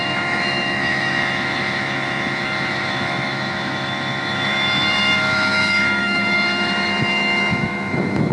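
Small DC gear motors of a homemade filament extruder and puller running with a steady whine made of several fixed tones; the whine fades out about seven and a half seconds in. A brief knock comes just before the end.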